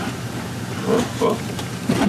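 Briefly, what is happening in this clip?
Wooden monitor frame knocking against the wall and its 45-degree mounting brace as it is lifted and slid into place: a string of sharp knocks.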